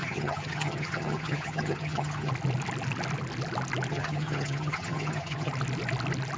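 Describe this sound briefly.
Steady trickling, running water with a faint low hum beneath it.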